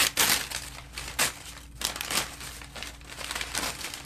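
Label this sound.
packing paper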